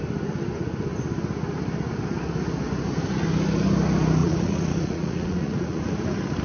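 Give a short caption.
Steady outdoor background noise with a motor vehicle passing.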